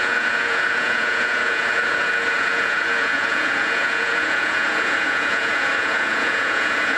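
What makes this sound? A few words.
roller grinder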